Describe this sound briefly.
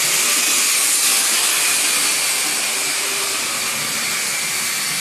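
Power tool at building works running without a break.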